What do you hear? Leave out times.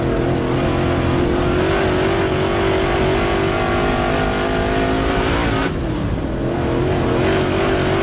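Crate late model's V8 race engine at racing speed, heard from inside the car.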